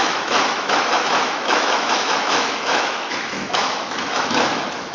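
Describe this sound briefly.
Broomsticks struck in rhythm on a wooden stage floor by a group of percussionists.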